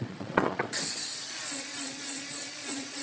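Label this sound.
chisel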